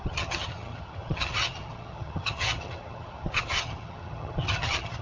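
Someone bouncing barefoot on a trampoline, five bounces about a second apart. Each landing gives a low thud of the mat, with a brief rasp from the stretching springs.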